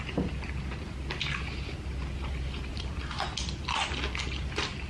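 A person biting and chewing food, with scattered short sharp mouth clicks and smacks, more of them in the second half.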